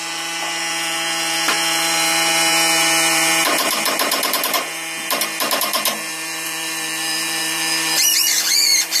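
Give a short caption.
Pneumatic impact wrench hammering in rapid bursts on the rear leaf-spring bolts of a Chevy OBS pickup, undoing them to take the springs down.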